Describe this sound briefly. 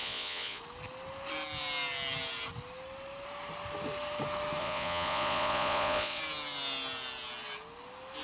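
Corded angle grinder with an abrasive disc grinding fiberglass on a wood panel: a steady high motor whine that sags in pitch each time the disc is pressed on, joined by harsh grinding noise.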